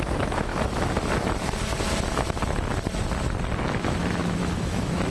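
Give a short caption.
Wind buffeting the microphone: a steady, rough, rumbling noise with no distinct tones.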